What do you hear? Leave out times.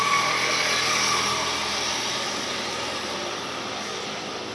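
Traffic noise in a street: motor vehicles going by.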